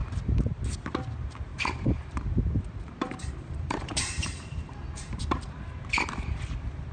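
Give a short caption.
Tennis balls struck by rackets and bouncing on a hard court during a rally.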